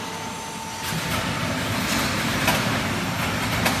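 Low steady rumble of factory machinery, growing louder about half a second in, with a few faint clicks near the end.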